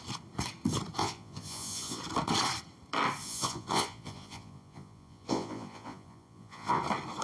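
Tarot cards being gathered up off a tabletop: an irregular string of quick slides, flicks and taps of card on card and card on table, with a short pause partway through.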